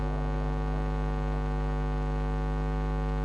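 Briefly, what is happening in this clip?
A man's voice in Quran recitation ends a phrase.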